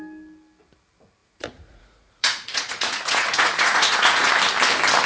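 The last accordion chord and sung note fade away, a single clap sounds in the near silence, and then the audience starts applauding about two and a half seconds in, a steady clapping of many hands.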